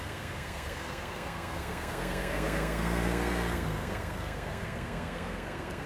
Μιχαήλ Καραολή, Ξάνθη, Ελλάδα - Mpaltatzi Square/ Πλατεία Μπαλτατζή 09:45
Mild traffic, people passing by, talking.